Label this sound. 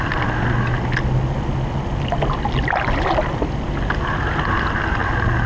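kayak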